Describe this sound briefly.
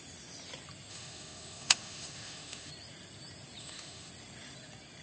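Lakeside outdoor ambience.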